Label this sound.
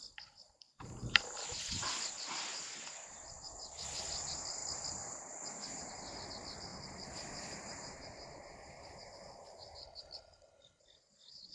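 insects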